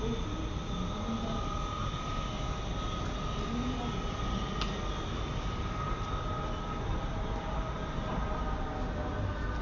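Subway train running: a steady rumble with a steady high whine over it, and one sharp click about four and a half seconds in.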